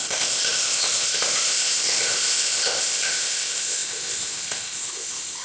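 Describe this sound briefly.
Chopped onions sizzling in hot oil with cumin seeds in an aluminium pressure cooker, a steady hiss, with a spoon scraping and clicking against the pot as they are stirred.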